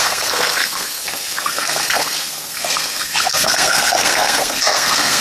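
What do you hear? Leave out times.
Shallow water in a flooded paddy field splashing and trickling as people wade through it.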